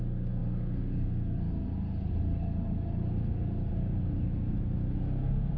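Polaris Ranger 1000 side-by-side's engine running at a fairly steady pitch, with small rises and dips in speed.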